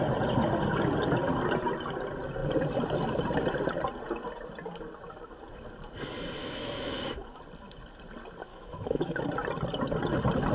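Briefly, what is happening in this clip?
Scuba diver breathing through a regulator underwater.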